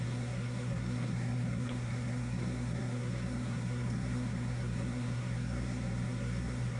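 Steady low electrical hum made of several even tones, with a couple of faint clicks about one and two seconds in.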